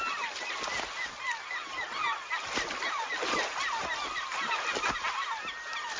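A flock of gulls calling over and over, a dense chatter of short rising-and-falling cries, with several splashes and wing flaps as an osprey plunges into the water among them and lifts off with a fish.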